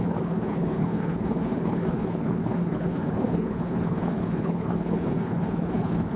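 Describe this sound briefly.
Boat engine running steadily, with wind buffeting the microphone.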